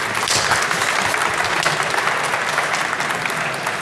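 Audience applauding, with a few sharper single claps standing out, the clapping dying away toward the end.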